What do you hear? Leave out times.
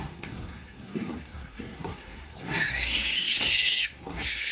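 Pigs at a nursing sow.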